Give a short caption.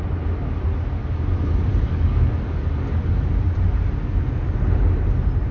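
Car driving at freeway speed, heard from inside the cabin: a steady low rumble of tyres and engine.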